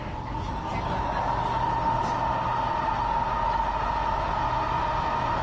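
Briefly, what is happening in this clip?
Singapore MRT East-West Line train running, heard from inside the passenger carriage: a steady low rumble of the wheels on the track.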